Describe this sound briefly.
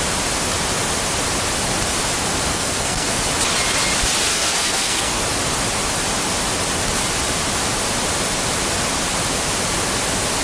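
Steady TV-style static hiss.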